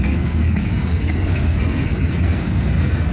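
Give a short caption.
Norfolk Southern freight train's cars rolling past on the track.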